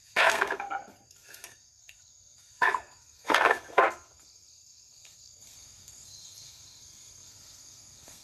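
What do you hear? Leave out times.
Steady chorus of crickets and other insects, broken by irregular, loud knocks and thuds of wood from carpentry work. The knocks come in clusters, about sixteen in all.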